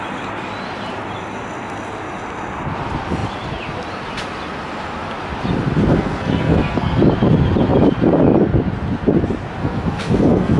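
Steady outdoor background noise with a few faint bird chirps; a little past halfway in, gusty wind starts buffeting the microphone and becomes the loudest sound.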